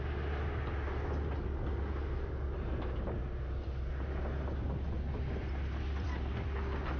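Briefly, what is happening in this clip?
Heavy construction machine's diesel engine running steadily, a continuous low drone with a steady whine above it and a few light knocks.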